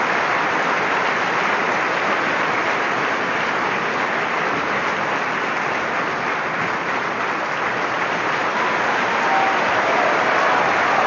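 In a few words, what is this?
audience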